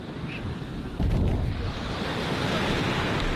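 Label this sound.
wind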